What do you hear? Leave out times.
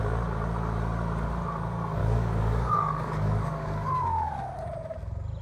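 Kubota M7508 tractor's turbocharged diesel engine running steadily under load while pulling a disc plough.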